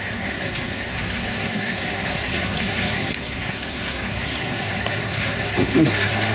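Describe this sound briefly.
African elephants drinking from a swimming pool: water sloshing and splashing as their trunks draw it up, over a steady low hum.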